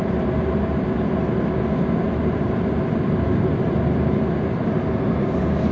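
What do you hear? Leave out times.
Storm-force wind roaring steadily and buffeting the microphone.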